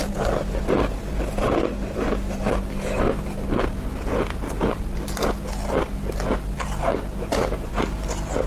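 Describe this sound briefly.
Close-up biting and chewing of a frozen block of crushed ice: dense, sharp crunches and crackles one after another, over a steady low hum.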